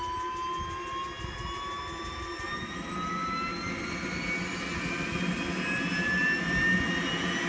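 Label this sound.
APU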